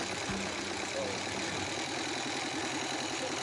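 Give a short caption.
Harley-Davidson Sportster's V-twin engine running at low speed, heard from the bike itself, with steady wind and road noise on the microphone.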